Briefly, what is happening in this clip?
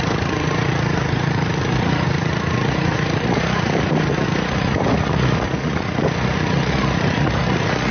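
A vehicle's engine running steadily as it travels along a rough dirt road, a constant low drone.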